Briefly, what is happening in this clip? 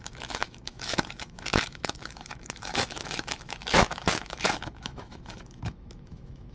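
Plastic trading-card pack wrappers crinkling and tearing open in the hands, in irregular bursts with short pauses between them.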